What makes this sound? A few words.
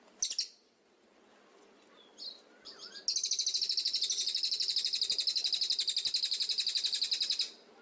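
songbird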